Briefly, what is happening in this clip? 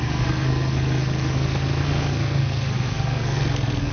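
Quad bike (ATV) engines running while riding along a dirt track, the engine note rising and falling as the throttle is opened and eased off.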